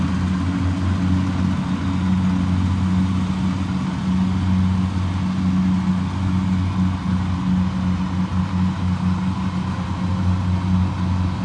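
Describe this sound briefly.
Diesel engines of two Kubota rice combine harvesters, a DC105X and a DC70, running steadily under load while they harvest. The hum is even and low.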